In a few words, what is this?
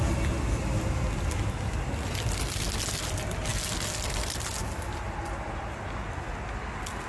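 traffic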